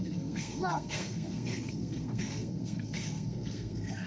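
Shuffling footsteps on a hard store floor over a steady background hum, with a child's short exclamation about a second in.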